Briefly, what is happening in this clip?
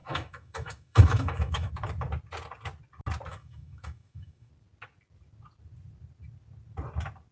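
Hand screwdriver turning screws out of the plastic back of a computer monitor, with scattered clicks, scrapes and knocks from handling the monitor.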